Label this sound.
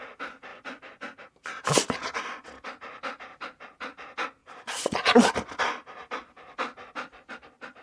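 dog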